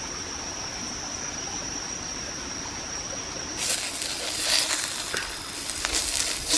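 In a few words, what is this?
frying pork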